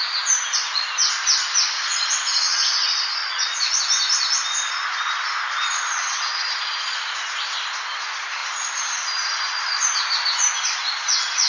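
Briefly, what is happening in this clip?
Outdoor birdsong over a steady background hiss.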